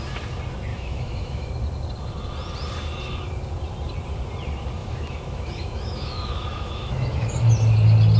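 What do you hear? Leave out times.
Outdoor ambience of scattered bird calls over a steady low rumble.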